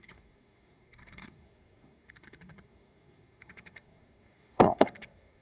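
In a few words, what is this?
fuel filter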